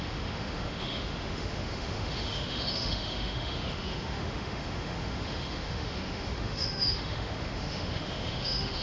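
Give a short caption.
Songbirds singing and calling over a steady low background rumble.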